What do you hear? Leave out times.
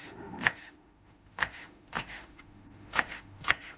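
Kitchen knife chopping long green peppers on a wooden cutting board.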